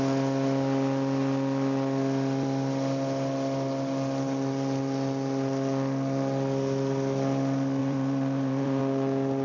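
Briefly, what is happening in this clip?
Cessna 402B's twin Continental TSIO-520 turbocharged piston engines and propellers running, heard from inside the cockpit as a loud, steady drone with a constant pitch, as the plane sits or rolls on the runway for takeoff.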